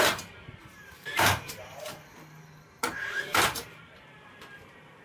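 DeWalt cordless finish nailer firing three times, each a sharp crack, a second or two apart, with a faint motor whir between shots.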